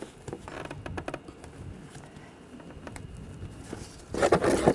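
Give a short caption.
Rubber air intake hose being twisted and worked loose from its fitting.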